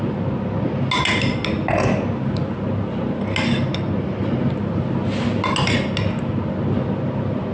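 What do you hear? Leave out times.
Metal spoon clinking lightly against a ceramic bowl while scooping out tomato juices: about seven short, scattered clinks over faint room hum.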